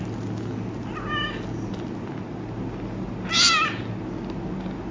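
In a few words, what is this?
kitten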